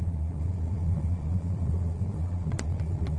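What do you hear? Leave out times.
Steady low rumble of a moving passenger train, heard from inside an air-conditioned coach, with a few faint clicks.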